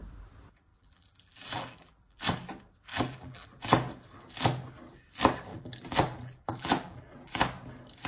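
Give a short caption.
Kitchen knife slicing spring onions on a plastic cutting board.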